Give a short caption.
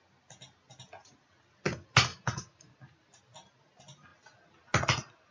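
Computer mouse clicks and keyboard keystrokes, scattered and irregular, with a few sharper clicks in small clusters.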